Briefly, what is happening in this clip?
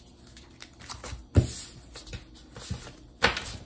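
Sticker sheets and clear plastic packaging being gathered up and stacked by hand on a table: rustling and sliding with scattered light taps.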